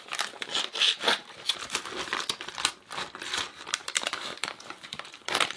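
A bag crinkling and rustling as it is handled, in quick irregular crackles with louder handfuls about a second in and near the end.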